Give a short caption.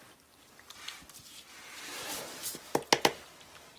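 Wooden stick stirring a pail of soaked, fermenting chicken-feed grain: a wet squelching and sloshing that swells.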